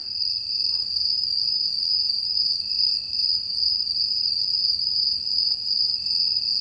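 Crickets chirping in one steady, high trill: the stock 'crickets' effect for dead silence from an unresponsive audience.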